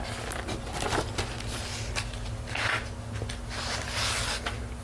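Pages of a picture book being handled and turned: soft paper rustles and a few light taps, the sharpest about three seconds in.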